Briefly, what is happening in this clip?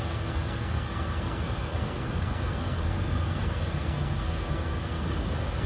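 Steady machinery hum: a low drone with a few faint steady tones above it, unchanging throughout.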